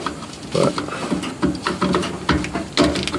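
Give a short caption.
A flathead screwdriver clicking and scraping against the plastic fuel-line quick-connector on a fuel pump module as the line is pried loose. It makes a run of irregular sharp clicks.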